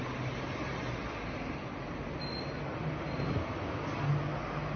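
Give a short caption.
Steady street traffic noise, with the low hum of passing vehicle engines rising and falling.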